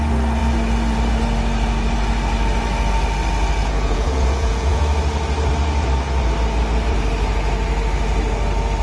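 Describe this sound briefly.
Diesel engine of a Shantui crawler bulldozer running steadily while the machine pushes wet sand with its blade.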